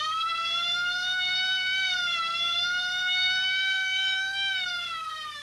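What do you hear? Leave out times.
Ambulance siren giving one long wail.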